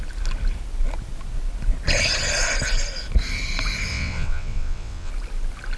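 Water lapping and sloshing against a camera held at the sea surface, with a steady low rumble and small scattered splashes and clicks.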